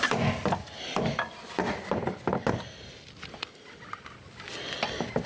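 Irregular sharp knocks and taps of tools and hands against corrugated steel wall cladding and an aluminium ladder, some with a brief metallic ring.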